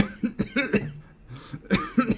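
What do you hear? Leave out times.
A man coughing and clearing his throat several times, with short bits of muttered voice in between.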